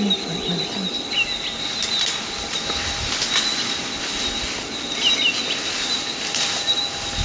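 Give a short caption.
Steady high-pitched insect buzz with a couple of constant lower insect tones, and short bird chirps now and then.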